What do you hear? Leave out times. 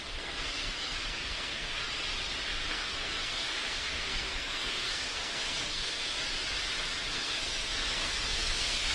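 GWR Hall-class 4-6-0 steam locomotive working.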